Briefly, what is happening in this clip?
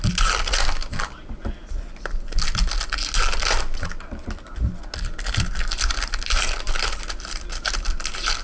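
Foil trading-card packs being torn open and crinkled by hand, in an irregular run of rips and rustles, with a few dull knocks on the table.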